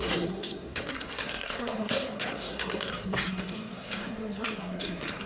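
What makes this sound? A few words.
oware board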